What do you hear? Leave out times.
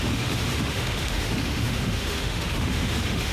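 Heavy rain drumming on a car's windshield and roof, heard from inside the moving car over a steady low road rumble.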